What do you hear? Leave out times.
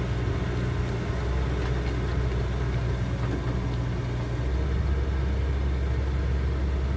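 Diesel engines of a crawler excavator and a waiting dump truck running steadily.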